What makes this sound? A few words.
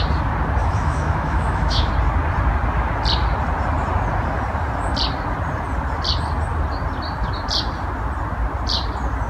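tree sparrow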